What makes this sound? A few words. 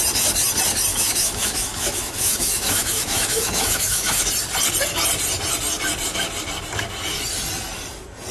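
knife sharpener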